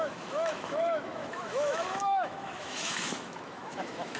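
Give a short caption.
Ski edges scraping on snow as a slalom racer carves through the gates.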